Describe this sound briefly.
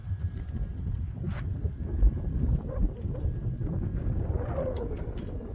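Electric 1.2 m RC model T-28 warbird in flight.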